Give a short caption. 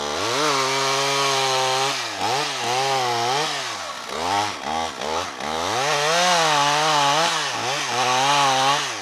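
Stihl MS 440 two-stroke chainsaw with a 63 cm bar cutting into the base of a spruce trunk.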